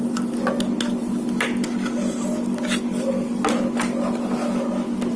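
Handling noise from a small plastic USB hub with Ethernet adapter and its cable being moved about and put down on a wooden table: a few sharp clicks and knocks, the loudest about three and a half seconds in, over a steady low hum.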